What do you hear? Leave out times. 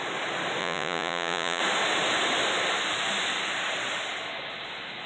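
An automatic car wash working over the car, heard from inside the cabin.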